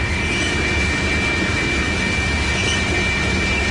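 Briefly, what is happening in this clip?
Freight train cars rolling past: a steady rumble of steel wheels on rail, with a steady high-pitched whine over it.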